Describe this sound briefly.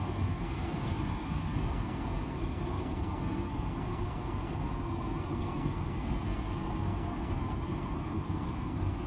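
Steady road and engine noise inside a car's cabin while driving at highway speed, mostly a low rumble with no sudden events.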